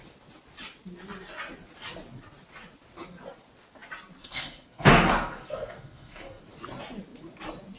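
Room noise in a hall between speeches: scattered small knocks and rustles with faint murmuring, and one loud thump about four and a half seconds in that rings on briefly.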